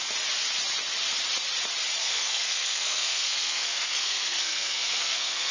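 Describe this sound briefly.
Ground fireworks on a spinning wheel, their fountains burning with a steady, loud hiss.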